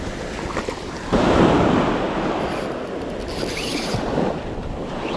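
Small surf waves breaking and washing up the sand at the water's edge, with wind on the microphone; a louder wave breaks about one and a half seconds in and fades.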